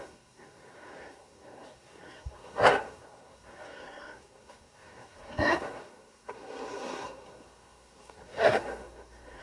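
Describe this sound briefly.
A woman breathing hard during a dumbbell swing exercise.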